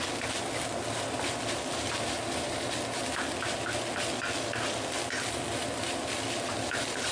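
Rice and scrambled egg sizzling in a non-stick pan over medium-high heat while a wooden spatula stirs and breaks up the rice clumps, with irregular sharp taps and scrapes of the spatula on the pan that come more often from about three and a half seconds in.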